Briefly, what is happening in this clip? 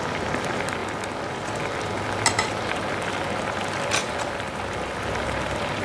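Spicy tteokbokki and instant-noodle stew simmering in a pan, a steady bubbling and sizzling. A few brief clicks.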